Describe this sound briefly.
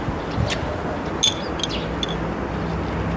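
A metal teaspoon clinking against a small glass jar while syrup is spooned over sponge cake.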